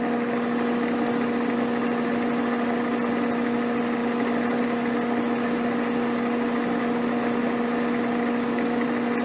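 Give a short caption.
Milling machine running a carbide-insert face mill at about 720 rpm, taking a face cut across a metal block: a steady machine hum with a constant pitched whine that does not change.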